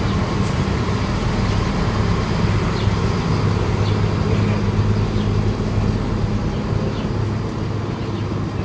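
Siemens Desiro diesel railcar pulling out of a station, its diesel engines running with a steady low drone that eases slightly near the end as the train draws away.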